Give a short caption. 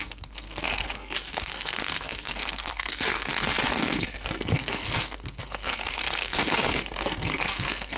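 Silver foil trading-card pack wrappers crinkling and crumpling in the hands, in irregular bursts.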